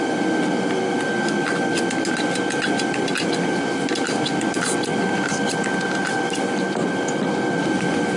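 A scatter of short, sharp clicks and ticks from a piston-and-connecting-rod assembly being handled against an aluminium LS1 engine block, the loudest click about seven seconds in. Underneath is a steady background hum with a thin high tone.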